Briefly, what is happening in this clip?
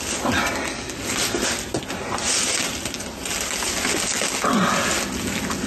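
Scattered clicks, scrapes and rustles of a knife and hands working on a sambar stag carcass, separating the head at the neck joint.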